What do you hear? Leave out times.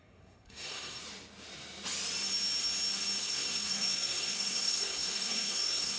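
Cordless drill spinning a pool cue shaft in a portable drill-powered cue lathe while a scouring pad is held against the turning shaft.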